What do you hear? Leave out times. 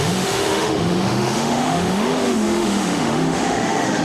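Rock bouncer buggy's engine revving hard over and over, its pitch swinging up and down in quick swells, with a high whine rising and falling above it.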